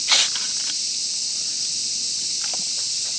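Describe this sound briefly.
Steady, high-pitched buzzing of summer insects in the woods, with a few short clinks and knocks from the glass of ice being handled.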